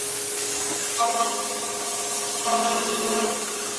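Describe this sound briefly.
CNC mill spindle running with a steady whine while a cutter machines the crankshaft seal bore in billet aluminum.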